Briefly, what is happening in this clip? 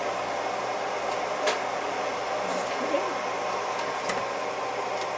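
Steady room hum with light handling of cotton candle wick.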